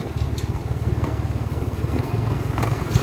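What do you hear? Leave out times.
Motorcycle engine running steadily while riding, heard from the bike itself, with a heavy low rumble.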